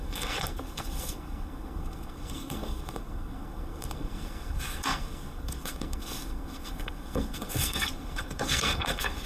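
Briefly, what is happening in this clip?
Paper and washi tape being handled on a notebook.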